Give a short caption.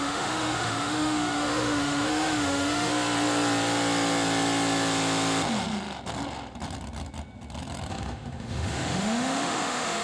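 Lifted mud-bog trucks' engines running at high revs through hood-mounted exhaust stacks as they churn through deep mud.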